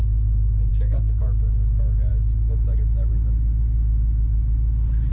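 1968 Chevrolet Camaro's numbers-matching 396 big-block V8 idling steadily just after being started, a deep even rumble.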